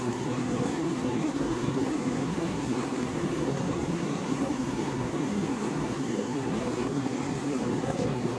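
Steady hum and hiss of a reef aquarium's running pumps and circulating water, even in level throughout.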